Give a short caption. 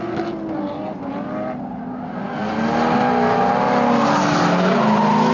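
Drift car engines revving up and down again and again, over the hiss and squeal of tyres sliding sideways on the track.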